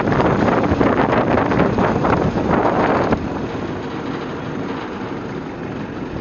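Wind buffeting the microphone over the steady rumble of a moving vehicle. About three seconds in, the wind noise drops away suddenly, leaving a quieter steady road rumble.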